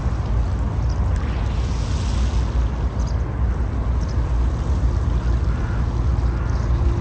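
Sea waves washing on the shore over a steady low rumble of surf, with one wash swelling up about one and a half seconds in.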